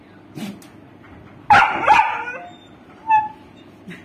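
A young yellow Labrador-type dog barks loudly about two seconds in, then gives a short high whine about a second later: it is pestering to be played with.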